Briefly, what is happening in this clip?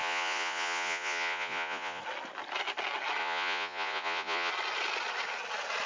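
A small RC car's brushless electric motor and drivetrain whining as the car drives on tarmac, with rattling clicks from the running gear.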